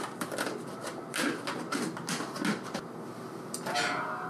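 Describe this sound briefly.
Small plastic clicks and knocks as a tub of dishwasher packs is handled.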